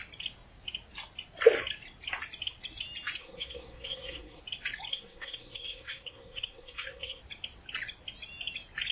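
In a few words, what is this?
birds and insects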